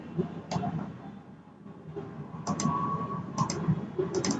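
Computer mouse buttons clicking quietly: a single click about a second in, two more clicks near the three- and three-and-a-half-second marks, and a quick run of three or four clicks near the end.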